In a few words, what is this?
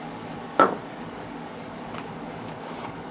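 socket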